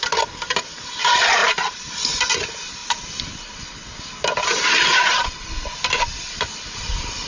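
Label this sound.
scraping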